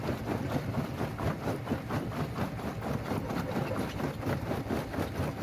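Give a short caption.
Stone jaw crusher running, with a continuous low rumble and a dense, rapid clatter of rock being broken and tumbling through it.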